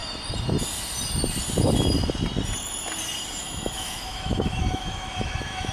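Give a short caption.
Container freight train's wagons rolling past, the wheels squealing with steady high tones over a run of irregular wheel knocks.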